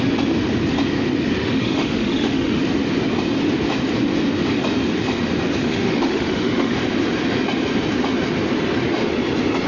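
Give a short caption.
Freight train of empty flat wagons rolling steadily through a station, a loud continuous rumble with the wheels clacking over the rail joints.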